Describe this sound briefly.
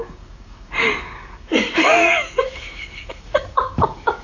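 A person laughing in a few short bursts, with breathy, wheezy breaths between them.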